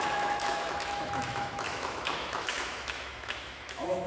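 A small group clapping hands, irregular and scattered, with one held high note for about a second and a half near the start.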